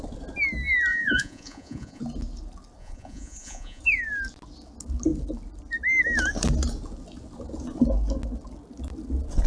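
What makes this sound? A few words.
starling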